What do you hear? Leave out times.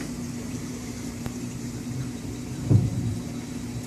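Steady low hum and watery hiss of a reef aquarium's pumps and circulating water.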